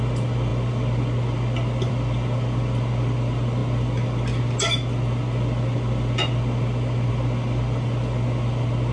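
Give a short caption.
Steady low hum of a kitchen appliance, with scattered light clinks and taps of a utensil against dishes and a baking tray.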